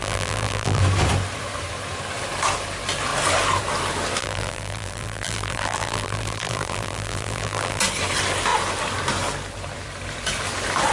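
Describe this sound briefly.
Metal spoon stirring beef and vegetables in an aluminium pot, with irregular clinks and scrapes against the pot.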